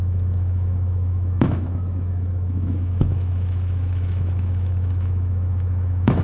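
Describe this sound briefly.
Japanese aerial fireworks shells going off.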